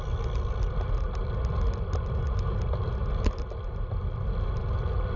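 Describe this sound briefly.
Wind rushing over a handlebar-mounted GoPro and road bike tyres rolling on asphalt, a loud steady rumble with scattered small clicks and rattles.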